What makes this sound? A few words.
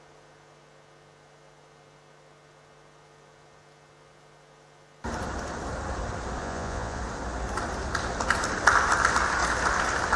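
applause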